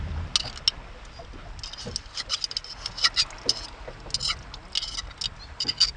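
A knife blade clicking and scraping against a giant oyster's rough, crusted shell as it is prised open. The sound is a run of sharp, irregular clicks and scrapes. It follows a low rumble of wind and water that cuts off about half a second in.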